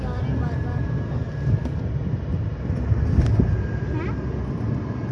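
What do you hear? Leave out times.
Car cabin sound at low speed: a low engine and road rumble heard from inside the car as it rolls slowly toward a toll booth.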